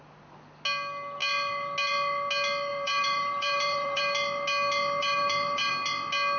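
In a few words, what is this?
crossing bell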